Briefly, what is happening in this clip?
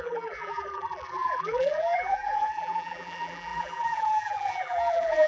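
Ambulance siren wailing: each cycle sweeps up quickly, holds briefly at the top.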